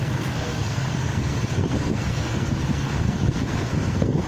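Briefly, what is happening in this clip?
Steady din of road traffic and motor engines in the background, a constant low rumble with no single event standing out.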